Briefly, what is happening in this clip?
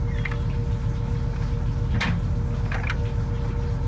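Fishing cutter's engine running steadily with a low drone and a steady hum, under scattered small clicks and knocks from handling.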